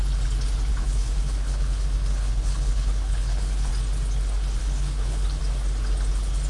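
Cornstarch-coated Japanese tofu frying in hot oil, a soft steady sizzle over a constant low hum.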